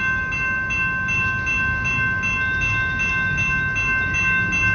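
BNSF manifest freight train's boxcars rolling slowly past: a steady low rumble with several steady high-pitched tones, like a squeal, held over it.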